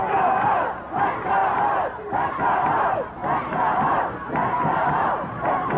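A high school football crowd yelling together in a rhythmic chant, the massed voices breaking off briefly about once a second.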